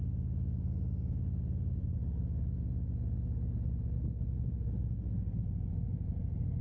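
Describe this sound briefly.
Harley-Davidson Road Glide's V-twin engine running at steady revs, a low, even rumble.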